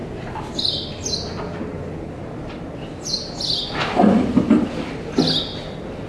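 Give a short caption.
A bird chirping.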